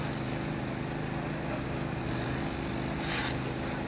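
A small engine running steadily at an even speed, with a short hiss about three seconds in.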